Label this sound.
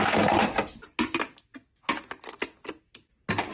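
plastic wrapping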